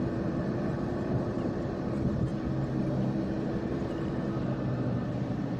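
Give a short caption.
A car driving on a motorway, heard from inside the cabin.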